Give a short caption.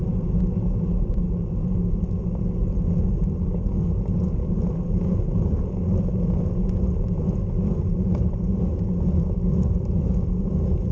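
Steady wind rumble and road noise on the microphone of a camera mounted on a moving bicycle, riding a wet road.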